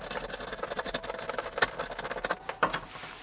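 Screwdriver winding a securing screw on a TV mounting-arm hook against the metal rail: a run of faint small clicks and scrapes, with a couple of sharper ticks about one and a half and two and a half seconds in.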